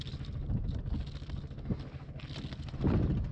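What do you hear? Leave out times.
Steady low drone of a boat engine running nearby, heard from a plastic kayak on calm sea, with a few short knocks of gear against the kayak's hull.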